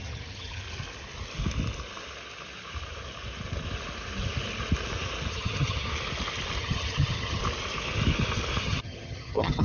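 Pot of food sizzling steadily over a wood fire. About eight and a half seconds in this gives way to a few clattering knocks of a ceramic bowl against an aluminium pot.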